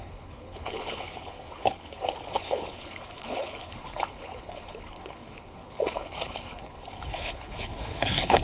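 A hooked peacock bass being reeled in: a spinning reel cranked with scattered short clicks, and splashes as the fish thrashes at the surface, growing busier near the end, over a low wind rumble on the microphone.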